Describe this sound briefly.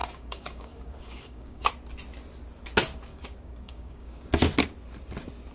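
Irregular rustling, taps and sharp clicks of paper and small objects being handled, over a faint steady low hum.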